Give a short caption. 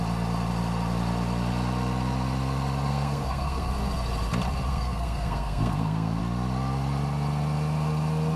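Yamaha MT-09 Tracer's three-cylinder engine through an Akrapovič titanium exhaust, ridden on the road.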